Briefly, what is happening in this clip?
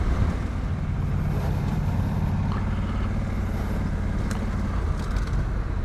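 Honda Africa Twin's parallel-twin engine running at low road speed on a dirt track, with tyre and wind noise.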